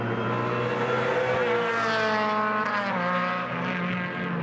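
BMW Z4 GT3 race car's V8 engine at high revs as it comes through the corner and passes, loudest about two seconds in, its note dropping in pitch around three seconds. A second race car follows close behind.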